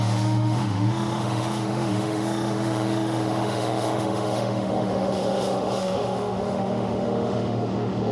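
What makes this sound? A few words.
race boat engine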